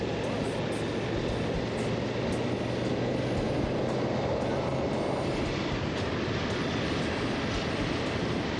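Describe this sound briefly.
KTM 1290 motorcycle's V-twin engine running steadily under way, mixed with heavy wind and road rush over the camera's microphone.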